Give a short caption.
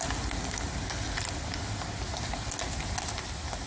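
Battered goby pieces deep-frying in hot oil in a small aluminium pot: a steady sizzle with many small crackles and pops, growing a little quieter as it goes. The pieces were patted dry first, so the oil spits little while they fry toward golden brown.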